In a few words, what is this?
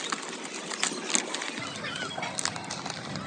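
plastic packet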